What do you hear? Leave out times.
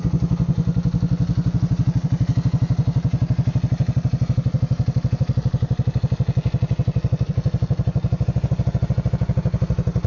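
Honda ATC200S three-wheeler's air-cooled four-stroke single-cylinder engine idling steadily, with an even, rapid putter from the exhaust.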